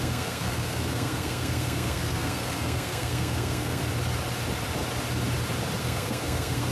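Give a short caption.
Motorboat under way at speed: its engine runs with a steady low hum under the rushing of water churned up by the hull and the wake.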